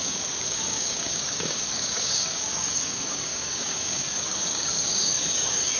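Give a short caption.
Forest insects calling in a steady high-pitched chorus.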